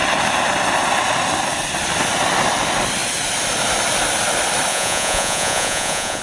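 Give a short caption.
Hand-held spark-spraying firework sticks burning with a loud, steady hiss that has a slowly sweeping, jet-like quality.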